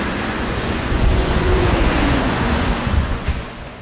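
A road vehicle passing by: a loud rushing noise with a low rumble swells up, holds, and fades away near the end, with a faint pitch that drops as it goes past.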